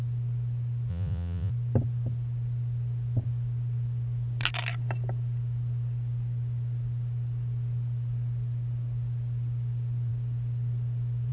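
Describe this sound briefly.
Steady low hum of a submersible aquarium filter pump, heard underwater. A few sharp knocks and taps break in.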